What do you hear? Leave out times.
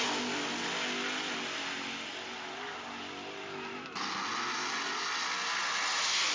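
Two drag-racing cars, a twin-turbo Mustang and a '55 Chevy, running side by side at wide-open throttle down the strip: a loud, steady engine howl.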